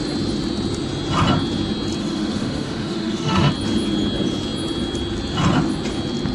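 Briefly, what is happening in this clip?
Automatic play dough flow-wrapping machine running.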